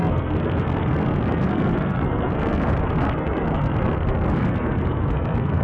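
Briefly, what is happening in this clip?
Loud, steady rumble of wind on the microphone mixed with engine and road noise from a vehicle moving along the road.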